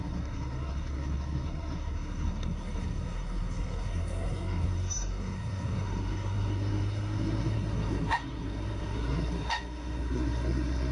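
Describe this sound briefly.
Ashok Leyland BS-6 bus running on the road with a steady low engine drone.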